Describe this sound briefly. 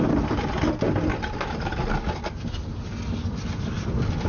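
Irregular metal clanks, knocks and scrapes as a 2009 Subaru Outback's drive shaft is worked loose by hand and maneuvered out from under the car, the tight fit making it bump against the surrounding metal.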